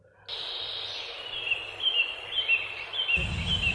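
Outdoor rural ambience: a steady background hiss with a bird calling over and over in short chirps, about two a second, and a low rumble joining near the end.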